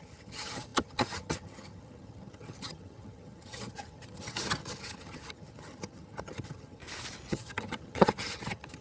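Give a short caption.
Sheets of thick patterned scrapbook paper handled one after another: irregular rustling swishes as the sheets slide over each other and flex, with a few sharp clicks as edges tap or snap.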